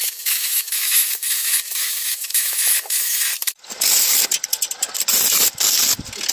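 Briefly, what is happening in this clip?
Stick arc welding on steel bars.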